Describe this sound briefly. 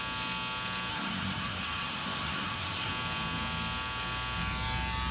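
Corded permanent-makeup tattoo pen buzzing steadily as it works over an eyebrow to lift old grey tattoo pigment.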